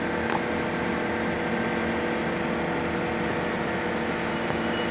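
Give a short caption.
Steady machine hum made of several constant tones over a noisy background.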